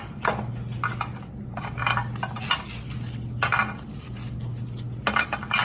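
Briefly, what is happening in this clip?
Irregular light clicks and taps of crisp Chessmen butter cookies being set down and pushed into place in a ceramic baking dish, some in quick little clusters. A steady low hum runs underneath.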